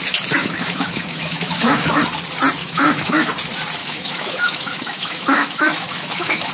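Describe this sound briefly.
A flock of domestic ducks quacking in short, scattered calls that come one after another through the whole stretch.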